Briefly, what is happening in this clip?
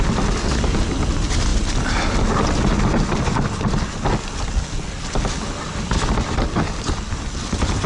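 Propain Ekano 2 CF e-mountain bike ridden over rough trail ground: a steady rumble of wind and tyres with many short knocks and rattles from the bike.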